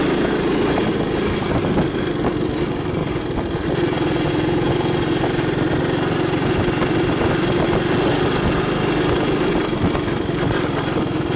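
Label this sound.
ATV engine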